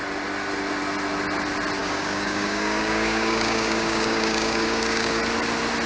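Boat motor running under way, its pitch creeping slightly higher as the boat gathers speed, over a steady hiss of wind and water.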